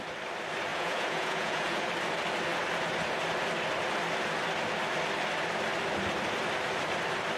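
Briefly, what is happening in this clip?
Heavy rain falling on a corrugated zinc roof and on the leaves of a pucuk merah (red-shoot) shrub: a dense, steady hiss.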